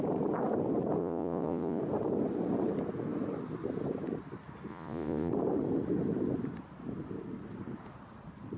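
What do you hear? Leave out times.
Wind buffeting a handheld microphone outdoors, coming in uneven gusts.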